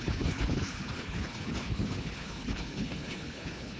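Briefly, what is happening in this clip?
Narrow-gauge passenger carriages rolling past, a heavy rumble with wheels clicking over the rail joints, slowly fading as the train draws away.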